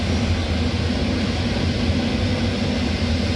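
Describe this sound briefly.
Hydraulic excavator's diesel engine running steadily as the machine works.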